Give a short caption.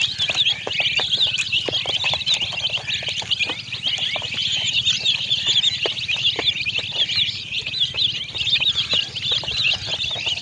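A flock of baby chicks peeping shrilly and constantly, many voices overlapping, with scattered light clicks.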